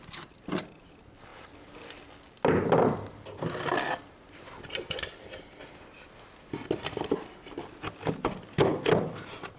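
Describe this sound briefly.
Hammer striking a corner chisel to square the corner of a router-cut vent opening in a hardwood floor.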